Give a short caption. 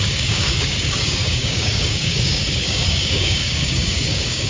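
Steady rushing of running stream water.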